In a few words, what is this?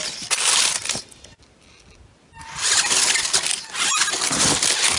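RC car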